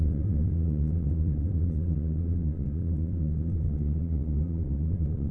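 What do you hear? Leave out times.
Jet airliner cabin noise at a window seat over the wing while the plane rolls on the ground: a loud, steady low rumble of engines and wheels.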